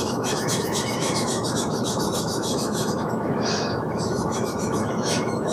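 Charcoal scratching on drawing paper in quick, repeated back-and-forth strokes. The strokes come in two runs, with a short break a little past halfway.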